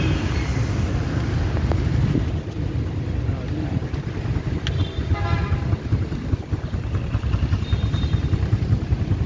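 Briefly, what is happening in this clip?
Steady low rumble of road traffic outdoors.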